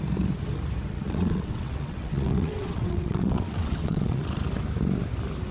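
Domestic cat purring as it is stroked under the chin, a low, soft rumble that swells and eases about once a second with its breathing.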